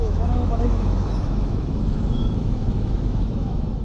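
Motor scooter engine running steadily in stopped street traffic, under a low, even hum of the surrounding vehicles, with faint voices in the first second or so.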